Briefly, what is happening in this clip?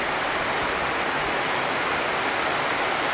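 Steady, even rush of flowing mountain water, with occasional faint low rumbles underneath.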